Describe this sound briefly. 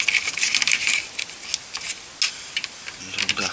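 Steel screwdriver clicking and scraping against the plastic housing and the metal-backed cleaning blade of a Konica Minolta DR-311 drum unit as the blade is pried up. It makes a run of small irregular clicks and rattles.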